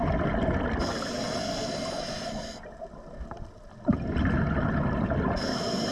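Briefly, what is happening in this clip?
A scuba diver breathing through an Atomic regulator.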